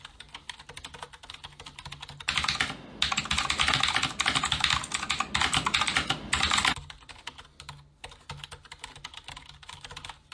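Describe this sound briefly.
Typing on a Redragon Mitra K551 mechanical keyboard. It starts with Outemu white switches giving a quieter clatter.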